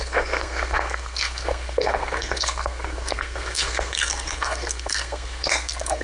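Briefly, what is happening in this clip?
Close-miked eating sounds: slurping spicy instant noodles, chewing and biting into a sausage, with many sharp wet mouth clicks and smacks throughout.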